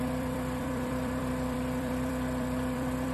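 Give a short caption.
Mini wood chipper's small four-stroke gas engine running steadily at full speed with no wood being fed.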